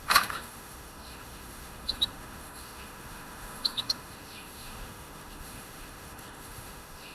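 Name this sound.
bird trap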